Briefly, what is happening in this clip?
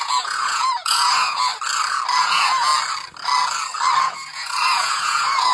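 A migrating flock of cranes calling in flight overhead: many overlapping rolling calls from the birds all at once, unbroken throughout.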